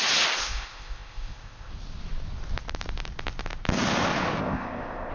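A Funke Gigant-Salut F3 salute rocket lifting off with a hiss, then a quick run of crackles about two and a half seconds in, and a sharp bang about three and a half seconds in that trails off for over a second.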